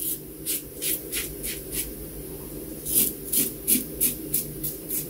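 RazoRock Gamechanger 0.84 double-edge safety razor cutting stubble through lather on the upper lip and chin, first pass: faint, short scraping strokes in two quick runs with a pause of about a second between them.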